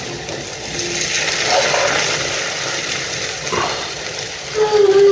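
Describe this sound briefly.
Beaten eggs sizzling faintly in pork lard in a frying pan, with a fork scraping and stirring them.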